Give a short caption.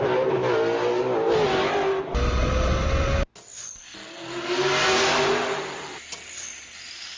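Ford Mustang drift car's engine revving up and down with tyre squeal and burnout noise, in several passes with abrupt cuts between them.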